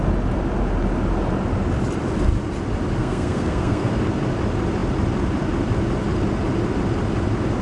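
Strong storm wind blowing on the microphone beside a rough sea: a steady rush of noise with a heavy low rumble.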